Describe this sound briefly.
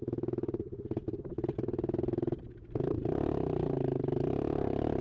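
Dirt bike engine heard on board while riding a dirt track.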